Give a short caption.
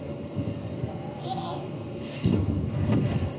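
Steady hum of the blower that keeps a BMX airbag lander inflated.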